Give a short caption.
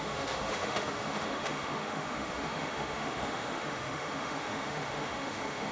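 Steady mechanical whir of radio-controlled model trucks and construction machines running.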